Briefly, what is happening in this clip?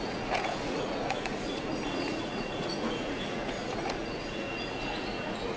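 Steady, loud shopping-mall hubbub: indistinct voices under an even wash of noise.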